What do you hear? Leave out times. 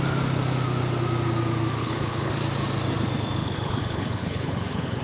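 Honda Rebel 500's parallel-twin engine running under way, with wind and road noise.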